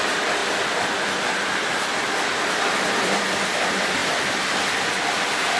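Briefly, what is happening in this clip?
Model trains running on the layout's track: a steady whirring noise.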